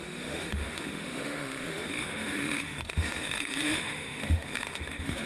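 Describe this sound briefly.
Yamaha YZ250 two-stroke dirt bike engine racing hard, its pitch rising and falling over and over as the throttle is worked and the bike shifts through the gears. Occasional sharp knocks come through.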